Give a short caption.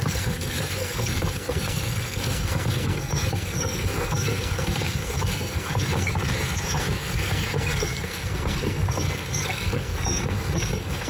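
Puffed rice cakes crunching and crackling as they are crushed in a hand-cranked metal meat grinder, a dense, continuous crackle.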